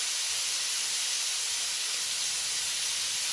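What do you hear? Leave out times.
Pork belly searing in hot oil in a wok, a steady high sizzle.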